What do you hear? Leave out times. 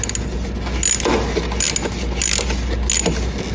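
Hand socket ratchet clicking in short, irregular spurts as it is worked back and forth on a battery cable bolt.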